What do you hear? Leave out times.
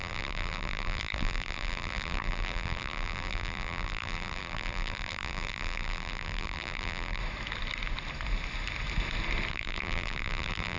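Golf cart driving along a wet dirt road: a steady running noise with frequent irregular sharp clicks and rattles.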